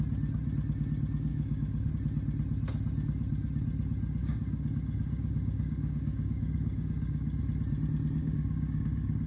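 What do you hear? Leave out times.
Triumph Thruxton 900's 865 cc parallel-twin through a D&D full-system exhaust.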